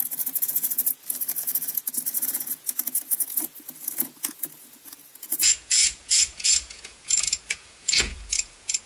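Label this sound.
ratchet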